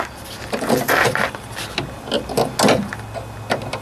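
Scattered metal clinks and knocks as a gloved hand works a steel extension spring onto the idler pulley arm's mounting post of a DR field and brush mower, with a louder knock about three seconds in.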